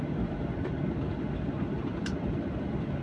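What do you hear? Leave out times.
Cabin noise of a taxiing Boeing 737-800: its CFM56-7B jet engines run at low taxi power, heard inside the cabin as a steady hum and rumble while the airliner rolls along the taxiway.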